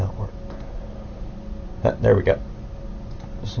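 A few faint sharp clicks and some low muttered speech over a faint steady hum.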